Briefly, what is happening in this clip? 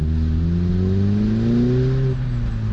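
Opel Corsa OPC's 1.6-litre turbocharged four-cylinder, with an aftermarket downpipe and intake, heard at the exhaust under hard acceleration. The pitch climbs with the revs and breaks off several times as the gears change, over a steady rush of wind and road noise.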